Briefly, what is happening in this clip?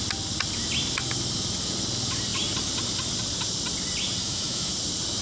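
Insects droning steadily at a high pitch, with short bird chirps scattered throughout.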